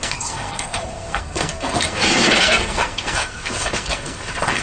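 Small wood lathe spinning down, its whine falling steadily in pitch over the first second and a half, with scattered clicks and knocks of the chuck and tools being handled.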